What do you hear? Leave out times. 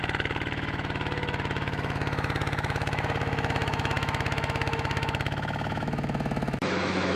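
Kubota RT155 walking tractor's single-cylinder diesel engine running under load, pulling a loaded rice trailer through deep mud.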